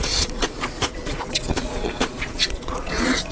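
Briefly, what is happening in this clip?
Close-miked chewing and eating of sausage and kimchi: a dense, steady run of wet mouth clicks and smacks.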